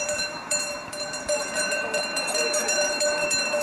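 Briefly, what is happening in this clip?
Large bells of the Swiss cowbell kind ringing continuously, with their clappers striking over and over, so that a steady clanging ring runs throughout.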